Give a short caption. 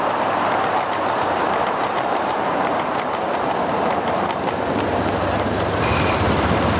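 Miniature railroad train running along its track against a steady rushing noise, with wind on the microphone.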